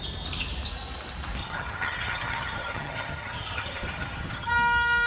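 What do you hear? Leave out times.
Basketball game in a gym: a ball dribbled on the wooden floor.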